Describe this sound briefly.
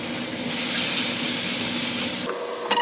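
Spicy-marinated chicken and cabbage sizzling in a frying pan on a gas stove, stirred with a spatula, with small scraping clicks over the steady sizzle.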